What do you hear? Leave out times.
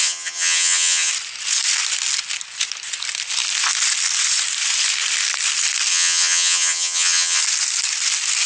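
Leaves and stems of wild plants rustling and tearing as they are picked and pulled up by hand, in a run of small crackles.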